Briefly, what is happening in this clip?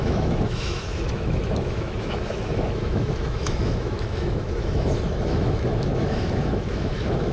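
Wind buffeting a GoPro's microphone as it moves: a steady, low rumbling noise.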